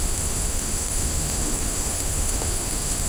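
Low background noise with no speech: a steady high-pitched hiss with faint, evenly spaced ticks over a low hum.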